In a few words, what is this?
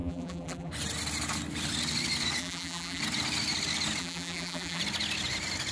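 RC car motor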